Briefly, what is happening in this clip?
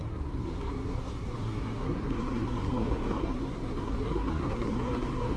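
Adventure motorcycle engine running steadily while riding a dirt trail, with rumble from the ride on the mounted camera.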